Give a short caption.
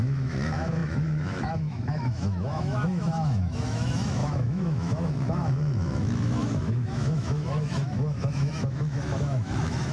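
Trail motorcycles (dirt bikes) racing around a dirt grasstrack circuit, their engines revving up and down again and again as the riders accelerate and shift.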